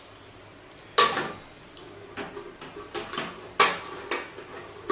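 A steel spoon clinking and scraping against a steel plate while spiced potato filling is scooped out, a series of six or seven sharp clinks.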